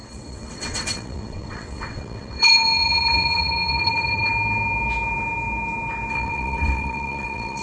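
A small metal bell, struck once about two and a half seconds in, rings out with one clear high tone that fades slowly. Faint handling rustles come before the strike.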